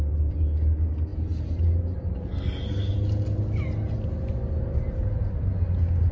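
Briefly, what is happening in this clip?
Steady low road rumble and engine hum inside a moving car's cabin.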